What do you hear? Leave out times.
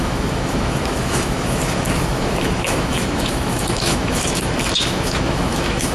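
Close-up eating sounds: chewing a crispy Korean chive pancake (buchujeon), a few soft crunchy clicks over a low room hiss.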